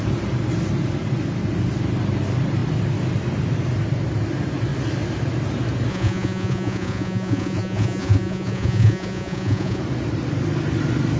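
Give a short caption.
Steady low engine hum that holds an even pitch throughout.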